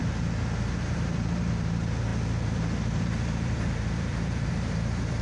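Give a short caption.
Diesel engines of heavy road-building machinery, a road roller and an excavator, running with a steady hum.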